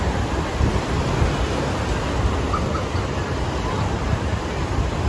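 Steady rush of surf breaking and washing up onto a beach, with a low rumble of wind.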